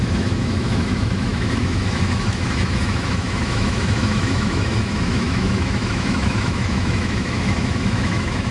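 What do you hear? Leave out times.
Engines of a large pack of motorcycles running at low speed and idling in slow, bunched-up traffic: a loud, steady low drone.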